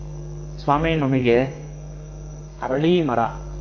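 Steady electrical mains hum with a faint high whine above it, running under the audio, and a man's voice cutting in twice briefly, about a second in and again near three seconds.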